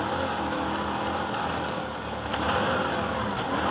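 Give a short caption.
Stadium Super Truck's V8 engine heard from the roof, repeatedly revving up and easing off as the truck accelerates and lifts through the stage, with wind and tyre noise underneath.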